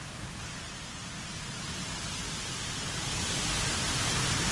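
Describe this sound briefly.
Heavy cyclone rain and wind.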